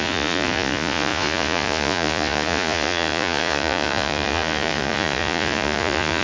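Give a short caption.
Freight train of covered hopper cars rolling past close by: a steady rumble of steel wheels on the rails.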